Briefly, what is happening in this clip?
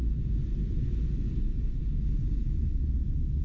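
Steady low rumble inside a Fiat's cabin while driving on a wet road: engine and tyre noise.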